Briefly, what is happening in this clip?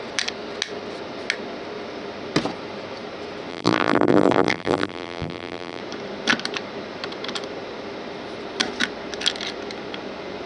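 Plastic PIR alarm sensor housing being handled: scattered sharp clicks and taps.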